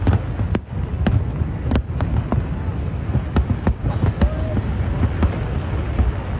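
Aerial firework shells bursting in quick, irregular succession: many sharp bangs over a continuous low rumble of booms.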